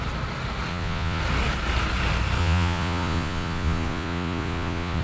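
Motorcycle riding in city traffic: the bike's engine running under a heavy, unsteady low rumble, with the road and traffic noise around it.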